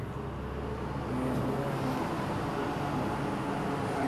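Low rumble of a motor vehicle running, easing off about two seconds in.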